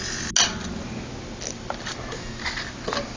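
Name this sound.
thickness gauge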